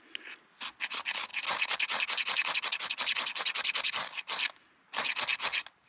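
Spine of a Mora Bushcraft knife scraped rapidly along a ferrocerium rod in a long run of quick rasping strokes, then a shorter run near the end. The rod is throwing sparks onto birch-bark tinder to light a fire.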